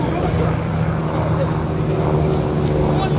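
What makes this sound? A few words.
engine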